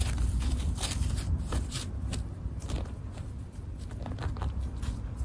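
Self-adhesive (cohesive) bandage crackling and rustling as it is pulled and wrapped around a pigeon's body, a scatter of short, uneven crinkly ticks, with a low steady hum underneath.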